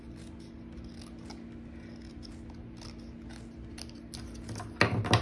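Small craft scissors cutting a paper word strip: a few faint soft clicks, then two sharp snips about four and a half seconds in, a third of a second apart.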